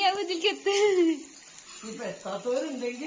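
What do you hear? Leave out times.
Chicken pieces deep-frying in oil in a kadai, a steady sizzle beneath a person talking almost throughout.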